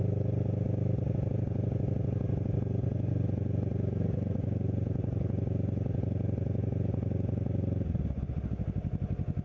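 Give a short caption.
Kawasaki Ninja 650R's parallel-twin engine running at low road speed, heard from the rider's seat.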